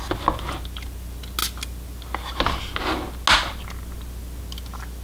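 Finger-pump spray bottle giving one short, sharp spritz about two-thirds of the way in, wetting the broken plastic edge with solvent adhesion promoter. Faint clicks and taps of handling come before it.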